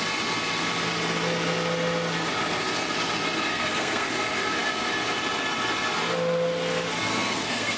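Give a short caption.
CNC router spindle milling a white foam block: a steady high whine over the rush of the cutter.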